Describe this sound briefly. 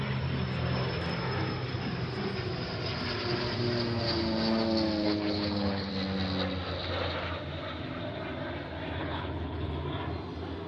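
Propeller airplane flying past.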